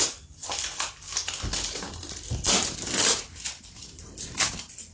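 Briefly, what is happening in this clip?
Clear plastic shrink wrap being torn and crumpled off a cardboard paint-set box, with the box handled and opened.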